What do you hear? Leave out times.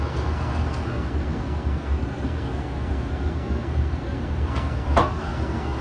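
Steady low rumble inside a moving Ferris wheel gondola.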